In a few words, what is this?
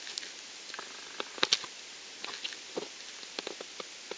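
clicks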